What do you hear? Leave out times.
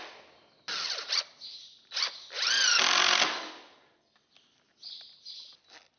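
Hammer blows on wood, in quick runs of several strikes, pounding boards tightly into half-lap notches.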